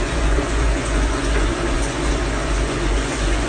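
Steady running-water noise with a constant low hum, typical of a reef aquarium's pump and water circulation.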